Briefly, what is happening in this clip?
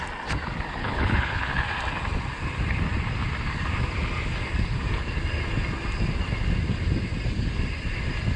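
Wind buffeting a moving microphone, with steady vehicle and road noise underneath.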